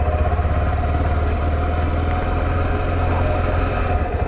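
2022 KTM 390 Adventure's single-cylinder engine running steadily as the bike rolls along at low speed.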